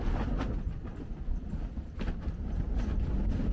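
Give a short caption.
Strong wind gusting against a canvas tent and its tarp, the fabric flapping and knocking over a low rumble of wind on the microphone.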